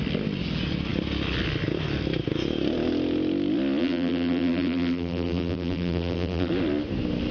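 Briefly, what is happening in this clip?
Motocross bike engine, heard from the rider's helmet, revving up and falling back over and over as the rider accelerates, shifts and backs off around a dirt track.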